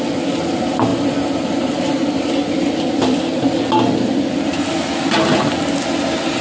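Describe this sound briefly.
Boiled potatoes tipped off a steel plate into an iron kadhai.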